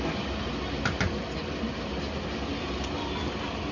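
Seasoned young radish greens being tossed and mixed in a plastic basin, with a couple of sharp clicks about a second in and again near the end, over a steady low hum.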